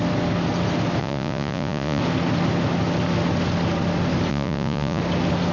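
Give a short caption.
The Federal Kumano bulk carrier's engine running steadily as the ship passes close by: a low, even pulsing hum that grows slightly louder as the ship draws nearer.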